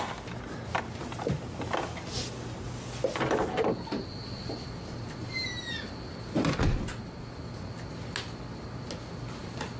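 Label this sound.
knocks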